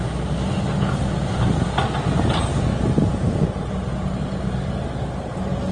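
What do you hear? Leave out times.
Kobelco crawler excavator's diesel engine running steadily under load as it digs and swings, with a few sharp knocks scattered through.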